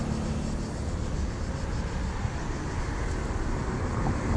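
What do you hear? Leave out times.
Road traffic going by close at hand.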